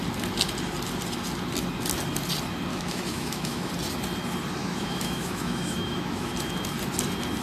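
Folded paper units of a 3D origami model being handled and pressed together: faint, irregular small paper ticks and rustles over a steady low background hum.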